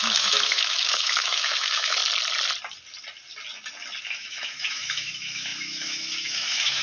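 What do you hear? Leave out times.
Fish pieces frying in hot mustard oil in a steel kadai: a steady sizzle, with a metal spatula scraping and turning the pieces.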